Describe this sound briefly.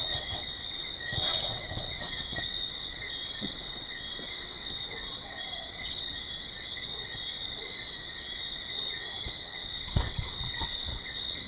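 Steady chorus of night insects, crickets or the like, trilling in several high, even bands.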